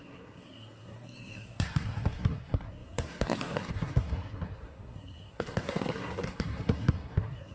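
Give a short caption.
Aerial fireworks in a finale barrage.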